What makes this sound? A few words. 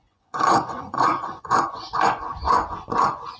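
scissors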